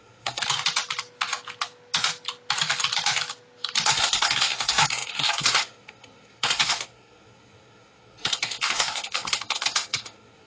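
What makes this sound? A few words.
computer keyboard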